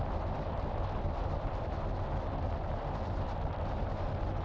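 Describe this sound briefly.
Steady rush of wind buffeting the microphone of a camera mounted on a moving car's hood, with tyre and road noise underneath.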